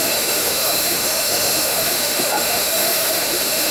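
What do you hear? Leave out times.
Large belt-driven band saw running steadily, a constant hum with a high hiss, and a few sharp clicks along the way.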